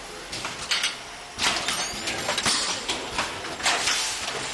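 Pneumatic roll-film bag packaging machine running: a steady machine hum broken by a string of irregular clacks and short hissing bursts from its air-driven parts, the loudest about two and a half and four seconds in.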